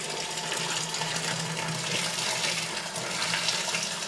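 Milky liquid pouring in a steady stream from a metal bucket into a plastic drum, a continuous gushing splash as the drum fills.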